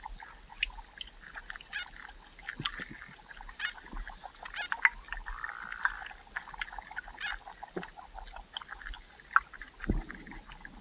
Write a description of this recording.
Hydrophone recording in a pond. Hundreds of tadpoles circling around my underwater mic.